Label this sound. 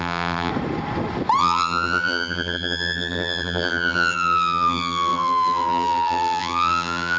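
fire engine siren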